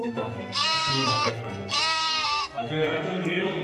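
Two drawn-out, goat-like bleating cries, the first about a second in and the second about two seconds in, each lasting under a second, with talk around them.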